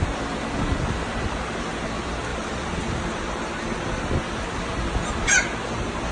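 A steady hiss of background noise, with a retriever puppy giving one short, high squeak about five seconds in.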